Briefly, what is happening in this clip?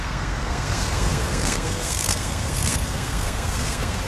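Winter city street ambience: a steady low rumble of traffic.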